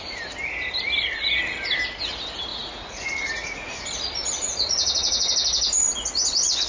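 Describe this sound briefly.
Several wild songbirds singing and calling among the trees, a steady mix of short chirps and whistles.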